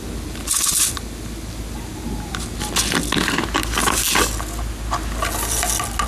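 Small plastic bottle being handled and opened: a short rasp about half a second in, then a run of plastic clicks and crackles as the top is worked off, and a few light taps as glitter is shaken out of it near the end.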